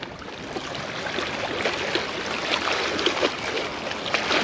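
Small waves lapping and splashing irregularly against the rocky shoreline.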